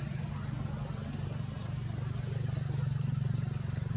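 A vehicle engine running at a steady pitch with a low, rapidly pulsing drone, growing gradually louder.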